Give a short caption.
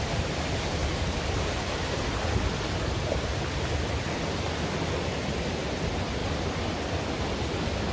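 Waterfall pouring into a rock plunge pool: a steady, even rush of falling water.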